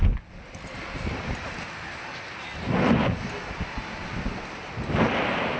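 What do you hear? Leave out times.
Wind buffeting the microphone as a reverse-bungee slingshot ride capsule flings and swings through the air, with riders' laughter and yells.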